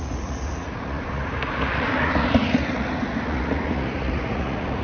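A vehicle passing by, over a steady outdoor hum. It swells to its loudest about two and a half seconds in, then fades.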